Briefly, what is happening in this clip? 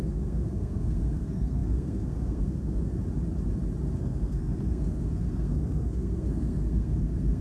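Steady low rumble inside the cabin of a Boeing 757 as it taxis: engine drone and rolling noise.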